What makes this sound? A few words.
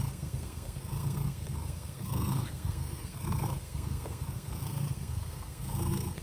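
cat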